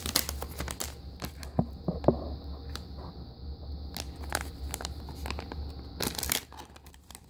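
Crinkling and tearing of a foil blind-bag packet being handled and opened by hand: many short, irregular crackles, with a louder burst of crinkling about six seconds in.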